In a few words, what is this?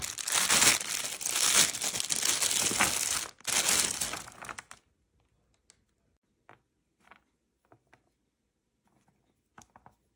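plastic bag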